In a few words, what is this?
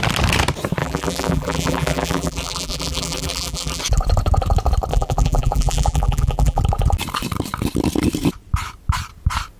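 ASMR triggers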